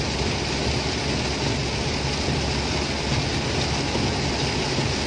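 Heavy rain beating on the roof and windscreen of a moving car, heard inside the cabin as a steady loud rush mixed with tyre noise on the wet road.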